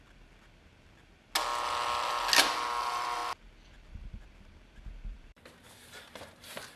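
A loud electric buzz lasting about two seconds, switching on and off abruptly, with a sharp click partway through. It is followed by faint scattered taps like footsteps.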